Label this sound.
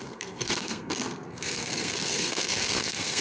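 plastic wrapper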